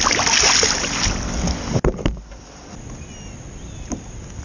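Water splashing as a striped bass is held in the water beside a kayak and released, followed by two sharp knocks in quick succession about two seconds in.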